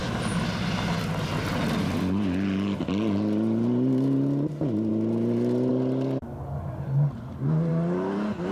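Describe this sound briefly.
Rally cars at full throttle on a gravel stage. First a Mitsubishi Lancer Evolution's turbocharged four-cylinder rises and falls in pitch through gear changes and lifts as it approaches and passes, over gravel noise from the tyres.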